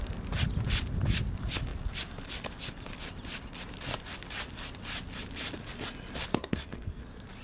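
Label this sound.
brush sweeping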